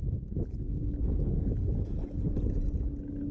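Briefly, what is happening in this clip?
Strong wind buffeting the microphone: a loud, continuous low rumble, broken by scattered short clicks and knocks.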